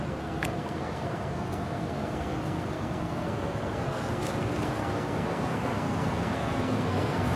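Steady rushing wind-and-water ambience, slowly growing louder.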